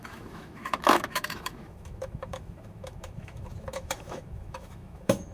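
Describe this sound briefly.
Rapid clicks and metal clinks of a ratchet wrench and socket undoing the 10 mm bolts that hold a car's engine computer (ECU) up under the dashboard.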